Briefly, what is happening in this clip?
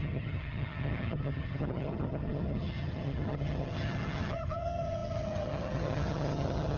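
Landing airliner passing low overhead.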